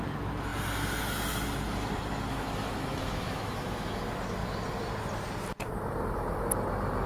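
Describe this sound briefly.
Heavy diesel trucks and other road traffic going by close at hand.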